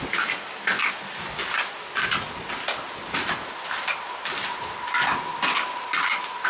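Footsteps: shoes tapping and scuffing on the gritty stone floor of a rock tunnel, irregular light taps about two a second. A faint steady high tone comes in about four and a half seconds in.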